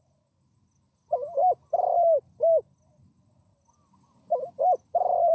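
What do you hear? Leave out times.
Spotted dove cooing.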